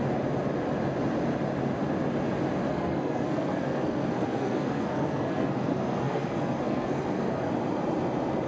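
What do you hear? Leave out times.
A row of gas burners in a brick furnace wall firing with a loud, steady rushing noise.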